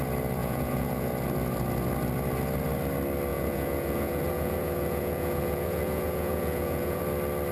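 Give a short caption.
The engine and pusher propeller of an HM-1000 Balerit ultralight running on the ground, loud and steady.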